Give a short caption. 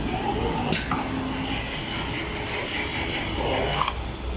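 Tabletop pneumatic screen printing machine running a print cycle: the screen frame lowers, the squeegee sweeps across and the frame lifts again. There is a steady hissing mechanical noise with several sharp clicks.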